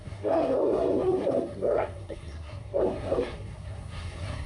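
White Bắc Hà dogs squabbling: a harsh outburst of dog noise lasting about a second, starting about half a second in, then two short barks near the two- and three-second marks.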